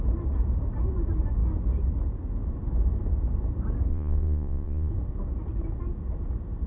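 Low, steady rumble of a car's engine and tyres on the road, heard from inside the cabin.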